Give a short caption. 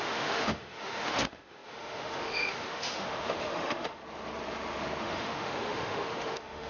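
Steady machinery noise heard inside a tractor cab, from the tractor and a Claas Lexion combine harvester working alongside.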